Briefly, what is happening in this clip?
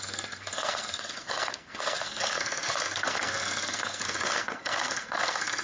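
Electric gel blasters firing on full auto.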